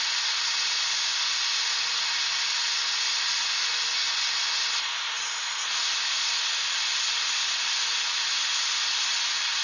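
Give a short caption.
Handheld gas torch: a few light clicks of handling.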